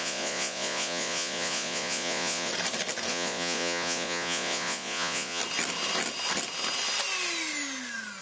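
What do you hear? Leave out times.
Electric hand mixer whisking the egg mixture while hot milk is poured in, tempering the eggs for custard.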